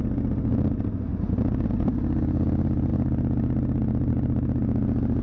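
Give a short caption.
Triumph Scrambler 1200 XC's 1200 cc parallel-twin engine and exhaust under way.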